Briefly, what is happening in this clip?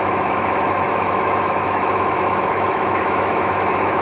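Motorboat engine running steadily at cruising speed.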